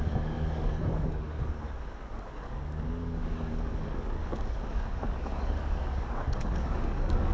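Vehicle engine running at low trail speed, with wind buffeting the microphone and tyre noise on sand and gravel. The engine eases off about two seconds in, then its pitch rises as it accelerates again.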